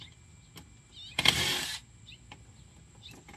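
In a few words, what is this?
power drill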